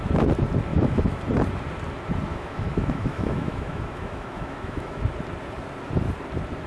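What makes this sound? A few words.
wind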